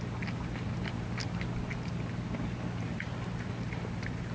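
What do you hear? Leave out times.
Cats chewing and lapping wet canned cat food from bowls, making small irregular wet clicks and smacks over a steady low hum.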